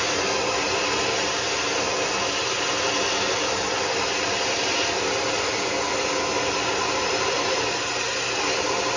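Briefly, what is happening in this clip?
Somoya hand-held hair dryer running steadily, blowing air on hair being worked with a round brush.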